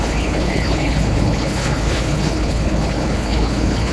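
Steady low outdoor rumble, with a short high chirp about half a second in.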